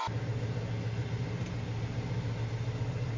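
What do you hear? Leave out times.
Metal tools clinking and knocking.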